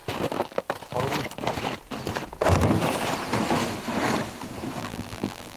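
Plastic toboggan scraping over packed snow as it is pulled away, with snowshoe steps crunching. The loudest scrape comes about two and a half seconds in, as the sled jerks into motion, and the sound fades as it moves off.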